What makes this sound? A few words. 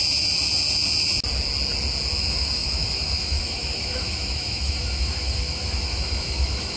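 insects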